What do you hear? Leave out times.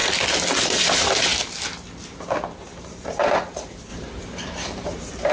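Cardboard boxes and plastic packaging being handled and unpacked: scattered rustling, crinkling and light knocks.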